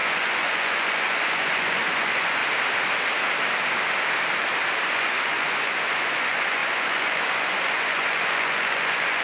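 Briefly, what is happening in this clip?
Heavy monsoon rain falling steadily on trees, palm fronds and a lawn, an even unbroken hiss.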